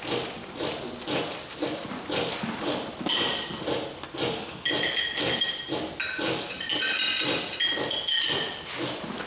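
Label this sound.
knocking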